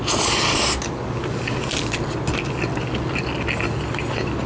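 Close-miked eating sounds: a mouthful of nasi kandar taken from the fingers with a short loud hissing rush in the first second, then soft wet clicks and smacks of chewing.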